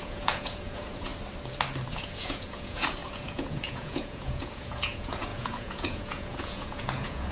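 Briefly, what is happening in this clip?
A person faintly chewing a mouthful of noodle salad, with soft wet mouth clicks.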